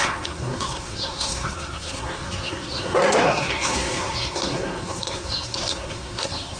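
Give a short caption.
Close-up eating by hand: wet chewing, lip smacks and mouth clicks as mouthfuls of rice and fish are eaten.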